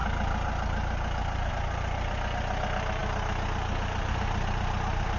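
Mahindra 4x4 jeep engine idling steadily, with no revving.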